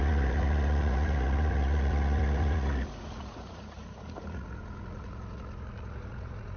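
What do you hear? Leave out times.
JCB 3DX backhoe loader's diesel engine working under load as the front bucket scoops and lifts broken bricks and earth.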